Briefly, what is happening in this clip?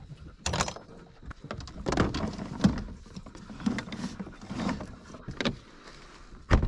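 Metal kennel-box doors latching and gear clattering in the cargo area of a vehicle, a series of knocks and rattles.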